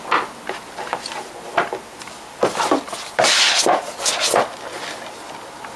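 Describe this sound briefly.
Hardcover book and cardboard box set being handled.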